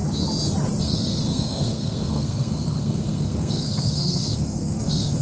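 Cicadas shrilling in a summer chorus, pulsing about twice a second, held as one steady drone for a few seconds in the middle before pulsing again. A steady low rumble runs underneath.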